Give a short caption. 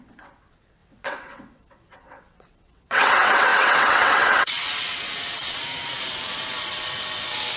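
A few scattered knocks and clicks.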